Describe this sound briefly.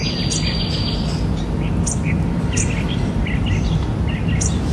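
Recorded birdsong ambience.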